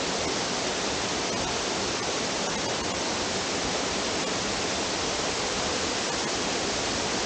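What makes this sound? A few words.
waterfall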